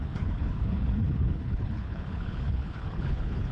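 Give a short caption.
Kubota compact tractor's diesel engine running as the tractor drives, with a few sharp knocks along the way.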